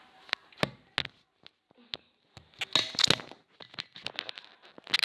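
Handling noise from the recording phone: a scattered run of sharp clicks and knocks, thickest around the middle, as the phone is moved about and set down on the sink.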